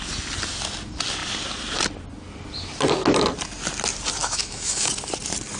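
Plastic packaging being torn open and crinkled by hand, a few short sharp rustles with the loudest about three seconds in.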